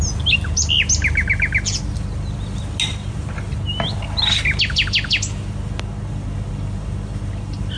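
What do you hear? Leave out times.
Small songbirds chirping and singing in the background, with several fast trills of rapidly repeated high notes.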